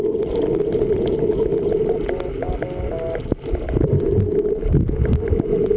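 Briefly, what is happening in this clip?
Muffled underwater sound from a camera submerged in the sea: a steady low rumble of moving water with irregular low pulses and some bubbling.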